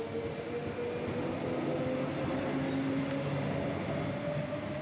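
Queensland Rail electric suburban train moving along the platform and away, with a steady rumble of wheels on rail and a motor whine that rises slowly and steadily in pitch as it gathers speed.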